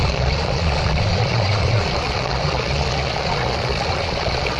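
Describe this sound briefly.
Small waterfall: creek water trickling and splashing steadily over a rock ledge.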